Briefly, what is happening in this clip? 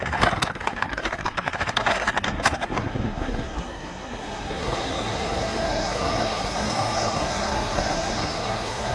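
Model glider heard from its own onboard camera under aerotow.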